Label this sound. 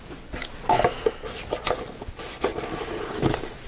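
box handling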